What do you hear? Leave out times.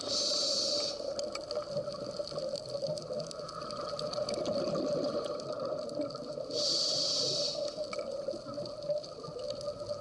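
Scuba diver breathing underwater through a regulator.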